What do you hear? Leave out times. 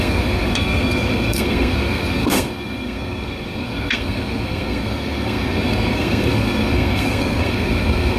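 Steady background hum with a few sharp metallic clicks and knocks.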